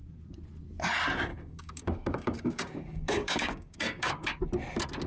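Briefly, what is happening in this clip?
Steel adjustable wrench, cut down to about four inches, clinking and knocking against the truck's rear shock mount as it is worked loose from the nut.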